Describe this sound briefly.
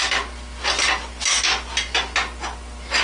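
Steel treadle bars, bolts and frame parts of a treadle grinder being handled and fitted together by hand: irregular metal clinks, rattles and scrapes, with a short metallic ring now and then.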